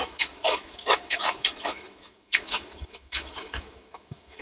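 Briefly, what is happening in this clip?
Close-up eating sounds.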